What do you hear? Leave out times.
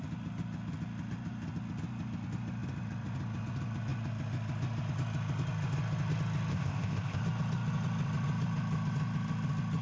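1973 Harley-Davidson 440 snowmobile's two-stroke twin-cylinder engine idling steadily.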